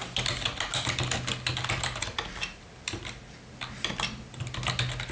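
Typing on a computer keyboard: a run of quick key clicks, a short pause about two and a half seconds in, then more keystrokes.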